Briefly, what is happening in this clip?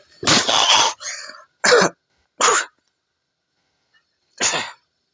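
A man coughing hard in a string of about seven separate coughs with pauses between them, the later ones mostly quieter: the throat-burn of a swig of neat vodka.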